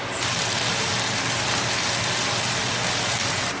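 Diced onion, bell pepper, jalapeños and garlic sizzling in hot oil in a cast iron skillet: a steady frying hiss over a low hum. It starts just after the beginning and cuts off shortly before the end.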